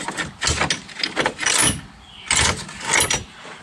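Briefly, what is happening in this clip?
Hands working in an engine bay, refitting an ignition coil and pushing its plastic wiring connectors home. Scattered sharp clicks and knocks.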